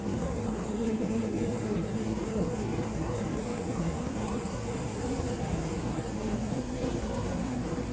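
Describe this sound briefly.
Boat engine running steadily underway.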